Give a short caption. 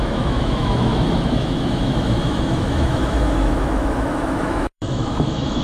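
ADtranz GT6N low-floor tram running on street track, heard from inside at the front: a steady low rumble of wheels on rail.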